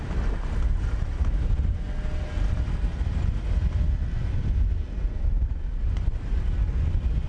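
Wind buffeting the microphone of a camera mounted outside a vehicle driving along a sandy track: a loud, steady low rumble with the vehicle's running noise underneath.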